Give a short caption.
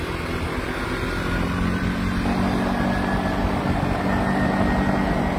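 ATV engine running under way, with wind buffeting the microphone.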